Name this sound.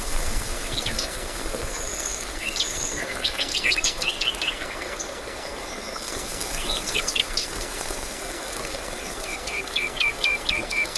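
water and birds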